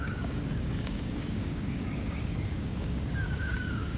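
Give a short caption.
Forest ambience.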